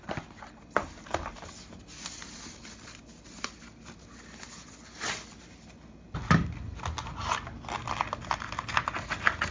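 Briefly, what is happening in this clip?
Plastic wrapping crinkling and cardboard packaging rustling as it is handled, with scattered light clicks.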